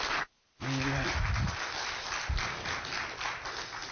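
Congregation applauding. The clapping is strong at first, cuts out abruptly for a moment, then comes back much fainter and dies away.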